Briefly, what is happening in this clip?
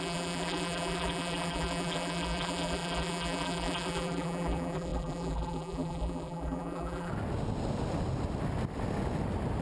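Electric motor and propeller of an FPV model aircraft, heard through its onboard camera.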